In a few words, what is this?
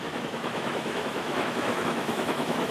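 steam locomotive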